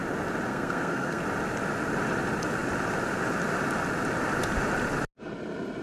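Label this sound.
gas stove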